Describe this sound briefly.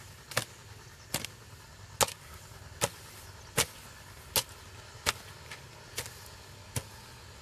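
Hand hoe chopping into soil between corn rows.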